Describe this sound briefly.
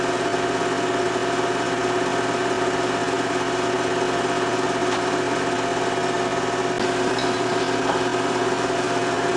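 Steady whirring hum of an 8mm home-movie projector running, with a constant pitch.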